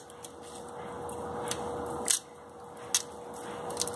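Curly kale leaves rustling and scraping against a small plastic greens stripper (Chef'n Vibe) as the stem is pulled through its hole, in two slow, drawn-out pulls with a few light clicks. The leaves bunch up and drag, so the stripping goes with a struggle.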